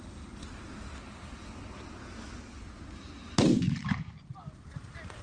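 A Cobra 6 firecracker exploding once, nearly three and a half seconds in: a single sharp, loud bang followed by a rumbling tail that dies away over about a second. Steady wind noise on the microphone can be heard before it.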